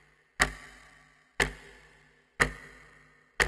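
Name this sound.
tick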